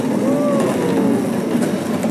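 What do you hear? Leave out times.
Wheels of a child's ride-on toy rolling over rough ground, a loud grinding rumble that swells and fades.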